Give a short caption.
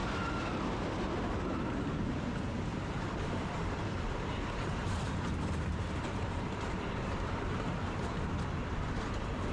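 Miniature park train running steadily along its track: a continuous rumble from the wheels and rail with a constant low drone.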